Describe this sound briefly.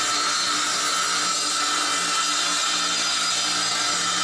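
Handheld electric circular saw ripping lengthwise through a 3/4-inch-thick 1-by-12 board, the blade cutting steadily with a constant motor hum.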